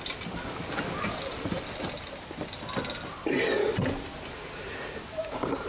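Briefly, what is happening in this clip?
Scattered light clicks and knocks of metal parts being handled while a motorcycle swinging arm is located on the frame.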